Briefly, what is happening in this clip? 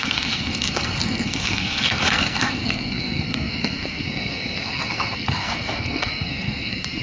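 Wood fire crackling and popping in a metal fire pit.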